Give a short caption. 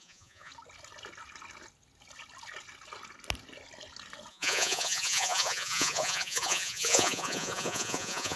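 Water pouring from a pipe and splashing over stones into a shallow stream, a steady rushing trickle.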